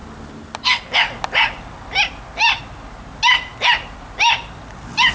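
Small dog barking: about nine short, high-pitched barks in an irregular series.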